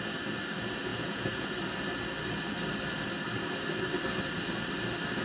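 Steady droning noise of running machinery, even throughout with no clear starts or stops.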